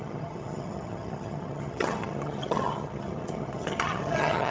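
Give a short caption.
Tennis ball struck by rackets.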